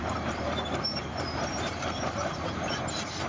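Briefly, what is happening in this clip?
Komatsu D65PX crawler bulldozer working: its diesel engine running under load while its steel tracks clank steadily as it pushes dirt.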